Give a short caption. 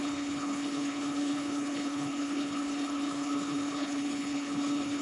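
Electric stand mixer running steadily, its whisk beating eggs and sugar into a foam; an even motor hum that holds one pitch throughout.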